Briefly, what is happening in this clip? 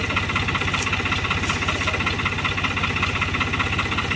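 New Holland tractor's diesel engine running steadily at an even speed, with a fast regular firing beat and no revving.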